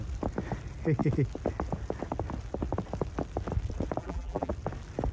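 Footsteps crunching through fresh snow: a dense, irregular crackle of small crunches with no steady rhythm.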